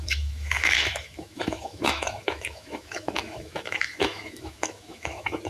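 A person biting into and chewing fried quail close to the microphone: irregular crisp crunches and chews, the loudest crunch about a second in.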